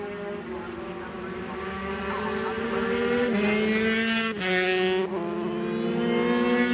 British Superbikes 2004 ... 125 qualifying ... Edwina's ... one point stereo mic to minidisk ...